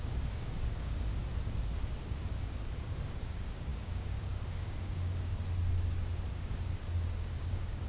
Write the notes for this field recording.
about two minutes of the inner space of the small church of saint peter, in st. peter ording; ca. zwei minuten stille, bei gleichzeitigem wind in der kirche st. peter in st. peter ording / ca. due minuti di silenzio dalla chiesa di san pietro di st peter ording, con qualche macchia del vento fuori dalla chiesa